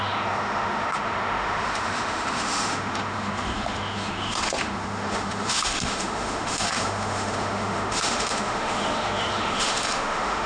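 Footsteps through woodland undergrowth, with a few sharp twig cracks and crunches scattered through the middle, and birds chirping now and then over a steady low hum.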